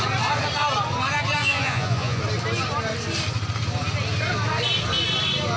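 People talking close to the microphone, over a steady low rumble.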